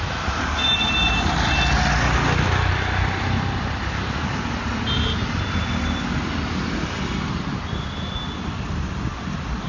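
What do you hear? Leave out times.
Road traffic on a wide multi-lane road: cars, motorcycles and auto-rickshaws driving past.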